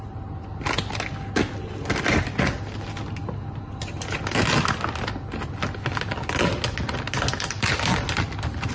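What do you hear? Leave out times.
Thin plastic baguette bag crinkling and crackling as it is worked open and the loaves are pulled out. The crackles are irregular.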